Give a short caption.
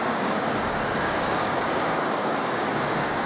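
Rushing river water below a suspension bridge, a loud, steady roar.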